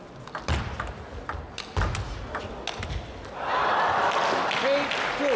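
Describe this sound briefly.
A table tennis rally: the ball clicks sharply off bats and table in quick strikes.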